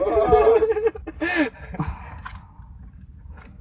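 A person's voice, drawn out and bending up and down, through the first couple of seconds, then a few small sharp clicks over low background noise.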